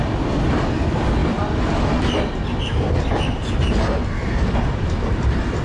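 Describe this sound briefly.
Passenger train pulling out of a station, heard from the open doorway of a coach: a steady rumble of wheels on the rails with irregular clicks and knocks as it gathers speed.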